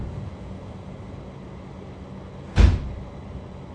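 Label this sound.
door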